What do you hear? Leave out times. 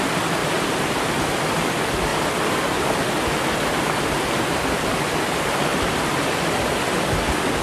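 Silvermine Waterfall cascading down a rock face into a pool, a steady rush of water.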